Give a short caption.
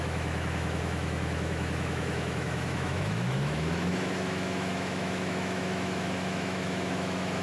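Kubota L3602 tractor's diesel engine running, its speed raised and lowered several times.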